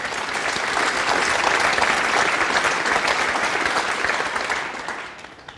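Audience applauding a snooker break, building up at the start and dying away near the end.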